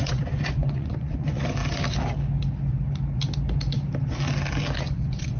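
Small snips cutting the wire links between LED modules: several short snips, with the rustle of the thin wires being handled, over a steady low hum.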